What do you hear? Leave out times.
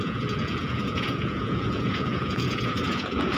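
Passenger train coach running along the track, heard at the coach window with rushing air, and a steady high tone throughout.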